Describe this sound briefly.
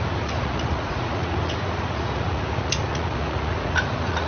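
Scattered light metallic clinks and taps as an axle hub nut and its locking ring are worked loose with a wrench and slid off the spindle. A steady low hum runs underneath.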